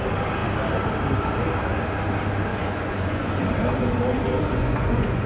street ambience in front of pub, during the european soccer championship
Berlin, Germany